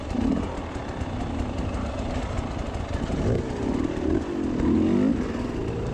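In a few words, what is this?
dirt bike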